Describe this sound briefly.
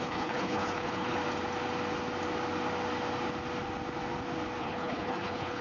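JNR Class C57 steam locomotive No. 180 moving slowly and drawing up, with a steady hiss of steam and machinery noise.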